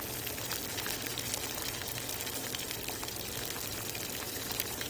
Sound effects > Objects / House appliances
Boiling pot of water on kitchen stove.
boil, boiling, cook, cooker, cooking, food, hot, kitchen, pot, stove, water